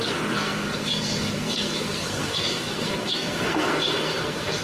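Small birds chirping in the background, short high chirps two or three a second, over a steady outdoor background hum.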